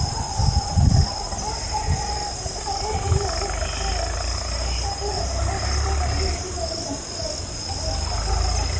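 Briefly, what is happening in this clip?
Night insect chorus: a steady high-pitched trill with a regular pulse. Over it runs a softer wavering mid-pitched call.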